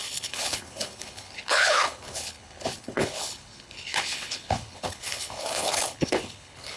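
Beaded fabric clutch bags being handled: rustling and scraping of cloth and beads with a few sharp clicks. The loudest is a short scraping rustle about one and a half seconds in.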